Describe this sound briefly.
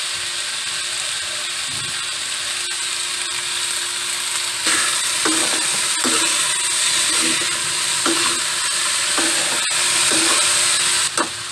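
Strips of potato, carrot and bell pepper sizzling in a metal wok while a metal spoon stirs them, clicking and scraping against the pan.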